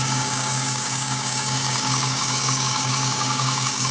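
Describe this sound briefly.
Belt grinder running with a 220-grit belt while a steel chopper blade is pressed to it to grind the edge: a steady motor hum under a bright grinding hiss.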